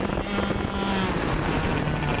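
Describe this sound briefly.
100cc two-stroke TAG kart engine running hard at racing speed, its pitch climbing slowly along the straights and dropping sharply several times as the driver lifts for corners.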